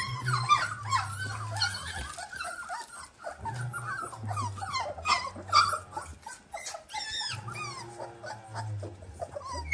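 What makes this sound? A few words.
puppy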